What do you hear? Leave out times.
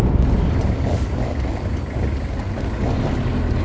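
Vehicle driving.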